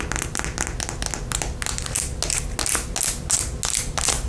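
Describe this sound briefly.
Close-miked ASMR mouth sounds: fast runs of wet clicks and smacks from lips coated in sticky lip gloss, in bursts with brief pauses.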